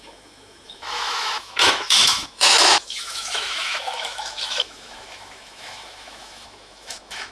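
A few loud clatters about one and a half seconds in, then water poured from a glass jug into a stainless steel saucepan, splashing steadily for about two seconds. A few faint clicks near the end.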